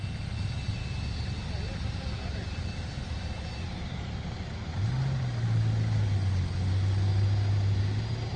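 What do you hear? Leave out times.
SUVs of a police convoy driving past on a road, engines running with a steady low rumble.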